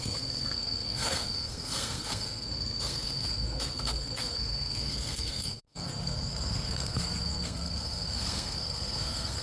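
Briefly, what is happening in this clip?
Insects, crickets, trilling in a steady high-pitched drone, with scattered soft clicks and knocks.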